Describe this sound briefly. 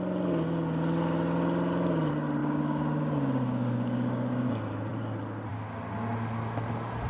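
Supercharged 6.2 L LT4 V8 of a Chevrolet Camaro ZL1 through a Borla ATAK NPP catback exhaust: a steady idle.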